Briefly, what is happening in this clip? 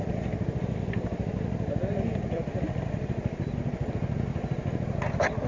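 A small motorcycle engine idling steadily, with people talking around it.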